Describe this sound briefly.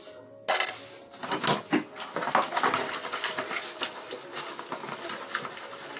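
Dishes being washed by hand.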